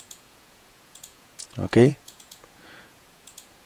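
About eight faint, sharp computer mouse clicks, spread unevenly over a few seconds, made while selecting text in a document.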